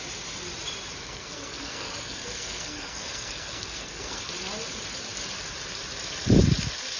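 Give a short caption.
Water spraying from a garden hose nozzle onto potted bonsai trees, their soil and pots.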